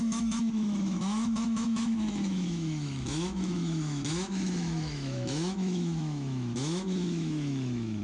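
A car engine being revved hard: held at high revs twice for a second or two, then blipped four times, each rev rising quickly and sinking slowly back toward idle.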